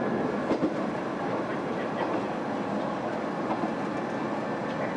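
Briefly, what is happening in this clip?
Kanto Railway KiHa 350 diesel railcar running along the line, heard from inside the car.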